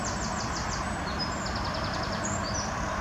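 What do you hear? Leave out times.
Outdoor ambience.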